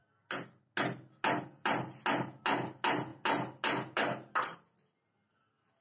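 Hand hammer striking a small metal tool held against a ceramic wall tile, eleven sharp strikes at about two and a half a second, each with a short metallic ring.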